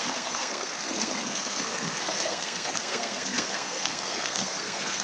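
Shallow stream water rushing and splashing over rocks in a small rapid, a steady rush with faint bubbling.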